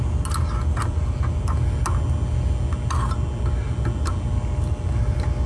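Irregular light clicks of metal test-probe tips tapping and slipping on a dual run capacitor's terminals, about eight over several seconds, over a steady low hum.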